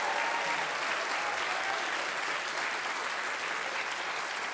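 Large audience applauding, the clapping easing off slightly in the second half.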